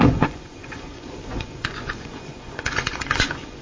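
Plastic clicks and scrapes from a ceiling smoke detector being twisted off its mounting base and its battery pulled out. The clicks are scattered, and a sharp click about three and a half seconds in is the loudest.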